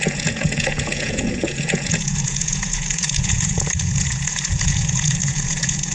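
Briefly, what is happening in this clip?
Water sloshing at the surface.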